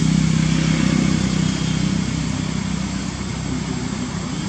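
A motor vehicle's engine running with a low, steady hum that fades gradually over the second half.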